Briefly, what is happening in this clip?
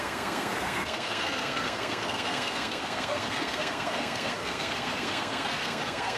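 Whitewater rushing steadily down the concrete channel of a river-rapids ride.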